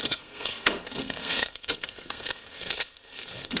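Yellow padded plastic mailer crinkling and rustling as it is slit open with a utility knife and pulled about by hand, with irregular scratchy clicks of the blade and wrapping.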